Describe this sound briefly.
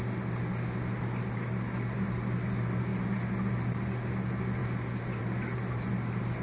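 A steady low hum with a faint hiss above it, unchanging and without any separate knocks or strokes.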